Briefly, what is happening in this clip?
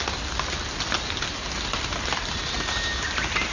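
Ruddy kingfisher calling.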